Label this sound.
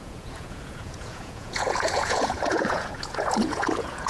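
fish splashing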